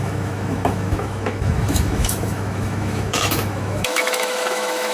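Light clicks and taps of thin laser-cut wooden model pieces being handled and pressed into place on a wooden model house, a few sharper knocks about three seconds in. A steady low hum underlies it and cuts out about three and a half seconds in, leaving a faint steady higher tone.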